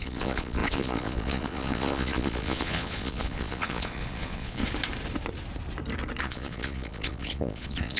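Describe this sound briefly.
Close-miked eating of large sausages: bites through the casing and wet chewing, with sharp little clicks and smacks scattered throughout.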